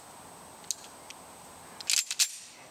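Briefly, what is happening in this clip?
Semi-automatic pistol firing a string of about fourteen shots, each trailing off in an echo.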